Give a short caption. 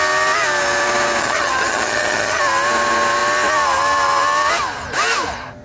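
Corded electric chainsaw motor whining: a short burst.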